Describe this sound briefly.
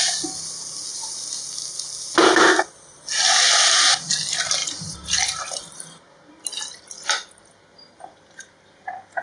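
Mixed vegetables frying with a steady sizzle in a dark pot, with short clicks and scrapes as a spatula stirs them.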